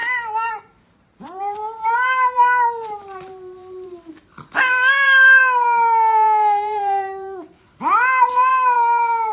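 Domestic cat yowling. A short call is followed by three long, drawn-out yowls, each sliding slowly down in pitch; the last rises sharply at its end.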